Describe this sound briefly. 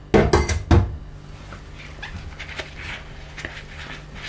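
Rubber-gloved hands working at a sink of soapy water.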